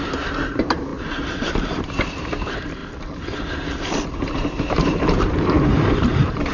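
Hardtail mountain bike (2019 Trek Roscoe 8) rolling over a dirt singletrack: a steady rumble of tyres on dirt and leaves with rattles and clicks from the bike, heard from a chest-mounted camera. A sharp knock near the end.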